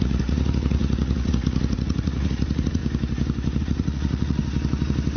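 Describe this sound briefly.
Royal Enfield 350 single-cylinder motorcycle engine.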